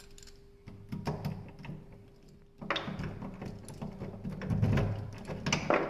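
Keys on a chain jingling and a round doorknob lock being worked, with sharp metallic clicks and rattles about half a second in, again about two and a half seconds in, and around four and a half to five and a half seconds in.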